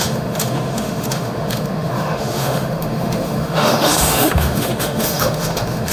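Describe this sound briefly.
Close-miked eating of boiled half-hatched chicken eggs (huozhuzi): moist chewing with many small clicks and crackles of eggshell being peeled, over a low steady hum.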